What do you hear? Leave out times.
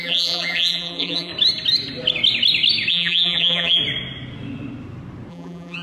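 Caged mini hwamei ('wambi mini') songbird singing loudly in fast runs of repeated whistled notes that step down in pitch from phrase to phrase.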